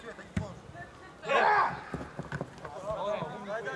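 Football players shouting across an open pitch, with a sharp thud of the ball being kicked about half a second in. Around one and a half seconds in comes one loud, drawn-out yell, the loudest sound here, followed by a few lighter thuds.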